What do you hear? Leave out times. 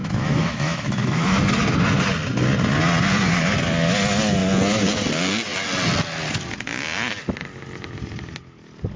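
1986 Kawasaki KX500 dirt bike's two-stroke single-cylinder engine being ridden, revving up and down so its pitch keeps rising and falling.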